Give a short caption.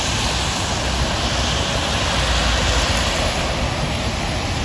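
Steady low rumble and hiss of road traffic and idling vehicles on a wet street.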